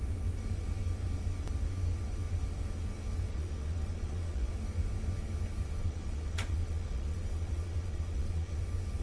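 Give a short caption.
A loud, steady low rumbling drone with a few faint clinks of glassware.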